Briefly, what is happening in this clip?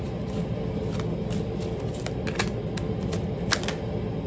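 A tarot deck being shuffled and handled: irregular soft clicks and flicks of card stock.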